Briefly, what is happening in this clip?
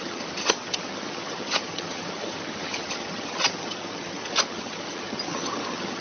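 Small scissors snipping paper.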